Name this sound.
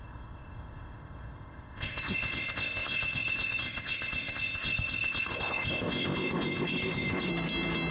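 crossing bell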